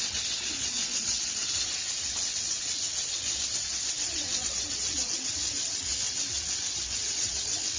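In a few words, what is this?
pressure cooker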